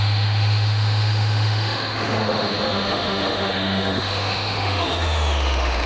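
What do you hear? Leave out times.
Electric random orbital sander running with a steady high whine, sanding cured Bondo body filler smooth on a wooden fascia corner.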